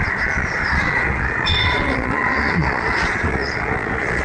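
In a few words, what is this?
crow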